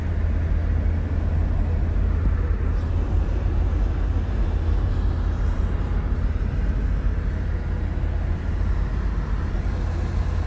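Steady low drone of a Chevrolet Chevette's engine and road noise heard inside the cabin while driving at highway speed, with tyres running on a wet road.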